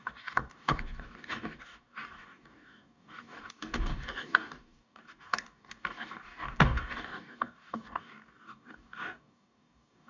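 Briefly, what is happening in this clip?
Plastic drill-bit case and bits clicking and rattling as they are handled.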